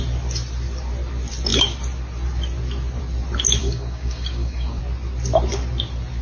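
Glass massage globes being picked up and handled: a few short taps and clicks, about one every two seconds, over a steady low hum.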